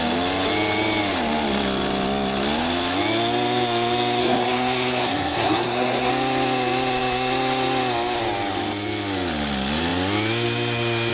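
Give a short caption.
Stihl MS880, a large two-stroke chainsaw, running at full throttle while cutting through a big log. Its pitch sags and recovers several times as the chain loads up in the cut.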